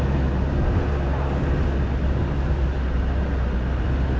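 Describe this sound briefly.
Engine of an open game-drive vehicle running steadily as it drives along a dirt track, a constant low drone under rumbling road and wind noise.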